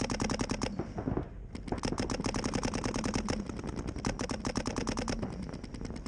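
Paintball marker firing rapid strings of shots, about a dozen a second, in three long bursts with short pauses between them, then a few fainter scattered shots near the end.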